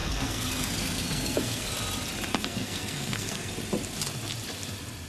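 An SUV's engine running beside the listener, with a few sharp clicks over it.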